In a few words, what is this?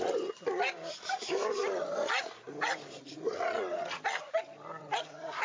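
dog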